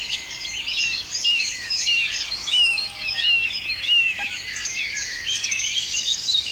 5H46 EN BORD DE SÈVRE, réveil merveilleux dans les Marais du Poitou. Les acteurs naturels sont Hyperactifs entre 2 averses en ce printemps souvent pluvieux!